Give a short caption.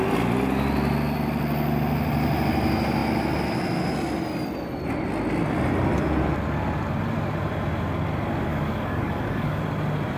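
Diesel farm tractor engines running as a convoy drives past, with the rumble of many engines at once.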